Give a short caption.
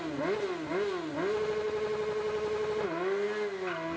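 Racing car engine revved hard.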